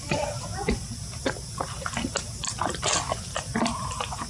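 Irregular crinkling and crackling clicks, a dozen or so sharp snaps scattered unevenly, as a baby monkey handles a thin clear plastic cup on dry leaf litter.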